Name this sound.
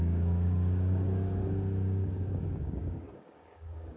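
UTV engine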